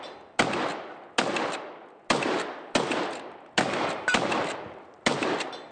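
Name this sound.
shotgun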